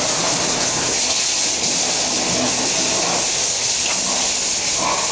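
Power sander running steadily against the steel bed side of a 1959 Chevrolet pickup, an even hissing rasp, as the panel is sanded down for epoxy primer.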